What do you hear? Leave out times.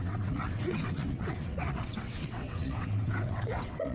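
A dog whimpering in short, thin whines.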